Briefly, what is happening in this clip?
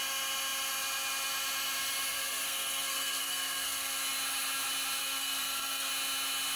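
Proxxon MF 70 mini milling machine's spindle motor running at a steady speed with a constant whine, its small end mill cutting through the thin aluminium wall of a beer can.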